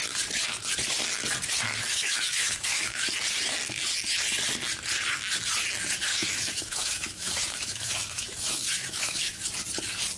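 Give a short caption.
Close-miked crunchy chewing, a dense crackle in the high end, in two long bouts.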